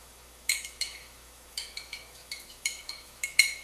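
A metal utensil clinking against the inside of a small glass jar as food is scooped out: a run of about ten sharp, bright clinks, irregular at roughly three a second, starting under a second in.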